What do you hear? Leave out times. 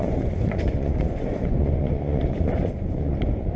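Downhill mountain bike ridden fast over rocks and gravel, heard from a helmet camera: heavy wind noise on the microphone with constant rattling and knocking from the tyres, rims and chain over the rough trail. The rims can be heard striking rocks.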